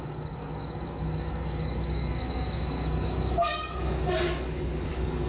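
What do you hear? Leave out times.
Greater Anglia Class 755 bi-mode multiple unit running past close by.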